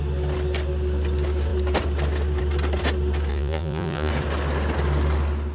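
Yanmar mini excavator's diesel engine running steadily, with a few sharp clanks about a second apart.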